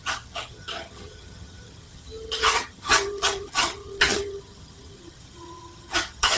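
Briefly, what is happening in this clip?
A spoon scraping against a small mesh strainer, pressing soaked flaxseed pulp through to strain the flaxseed water: short scratchy strokes in irregular clusters.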